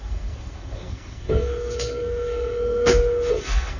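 Telephone ringback tone as an outgoing call rings: one steady ring about two seconds long, starting about one and a half seconds in, with two short clicks during it.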